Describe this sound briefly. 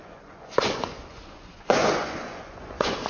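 Shanghai Cyclones 16-shot firework cake firing its shots.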